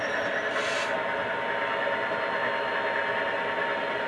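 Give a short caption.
DCC sound decoder in a Hattons OO gauge Class 66 model locomotive playing the recorded running sound of the real loco's EMD two-stroke diesel as the model moves off slowly, heard through its small onboard speaker. The engine sound runs steadily.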